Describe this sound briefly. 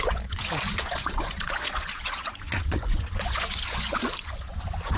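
Shallow muddy water splashing and sloshing irregularly as hands grope through it and a person wades.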